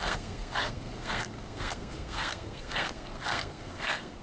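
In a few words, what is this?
pet brush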